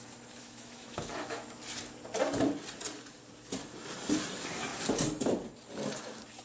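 Unpacking noises: styrofoam packing and a cardboard box being handled and set down, with a series of irregular knocks and scrapes, the loudest about two seconds in and again about four and a half seconds in.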